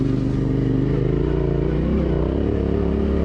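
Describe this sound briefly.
Yamaha Ténéré 700's parallel-twin engine running under way, its pitch climbing and dropping with throttle and gear changes.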